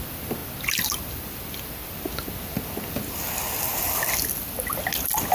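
Mostly near silence, with faint water splashes from a hooked bass at the surface beside the boat, one about a second in. A few small clicks and knocks come near the end.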